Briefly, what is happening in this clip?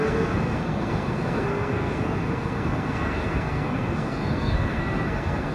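Steady city street and traffic noise.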